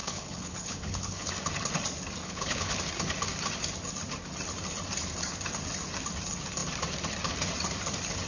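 Wire balloon whisk beating egg yolks and brown sugar in a stainless steel bowl: a rapid, steady clatter and scrape of the wires against the metal, over a low hum. The yolks and sugar are being whisked without pause so they do not go lumpy, the first stage of a sabayon.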